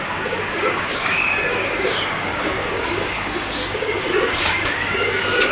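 Teddy pigeons cooing over and over in low, rolling coos.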